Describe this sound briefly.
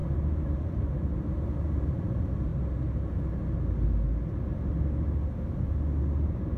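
Steady low rumble of tyre and engine noise inside a moving car's cabin.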